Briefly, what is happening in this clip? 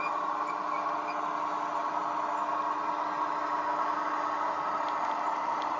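Model train running on the layout with a steady, even hum and a faint low tone beneath it.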